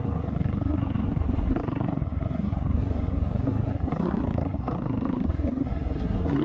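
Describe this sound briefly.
Yamaha YZ450FX dirt bike's single-cylinder four-stroke engine running under changing throttle, its pitch rising and falling as it rides a rough dirt trail. Short knocks and clatter from the bike over the rough ground come through here and there.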